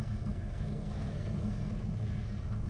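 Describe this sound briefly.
Wind buffeting the microphone of a camera riding on a road bike: a loud, steady low rumble.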